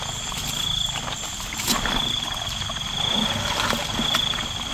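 Hands working a wet nylon net in a plastic bucket, rustling and sloshing water, with a few sharp knocks, the clearest about two seconds in. A steady, slightly pulsing high insect trill runs underneath.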